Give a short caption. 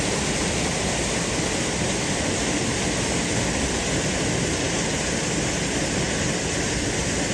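Birds chirping in short, rapid high trills, several times over a low rumble.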